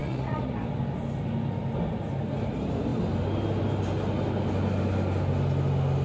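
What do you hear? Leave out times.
ET122 diesel railcar heard from inside, running along the line with a steady rumble of engine and wheels on rail.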